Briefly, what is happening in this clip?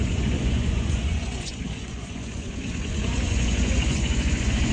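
A vehicle engine running with a steady low rumble, growing louder.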